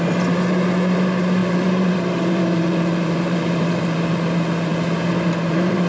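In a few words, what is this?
excavator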